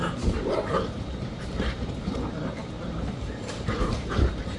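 Dachshund puppies yipping and barking in short bursts while they play-fight, the loudest about four and a half seconds in.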